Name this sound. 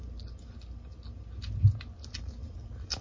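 kitten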